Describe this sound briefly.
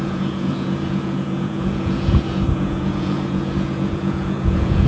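A steady low hum.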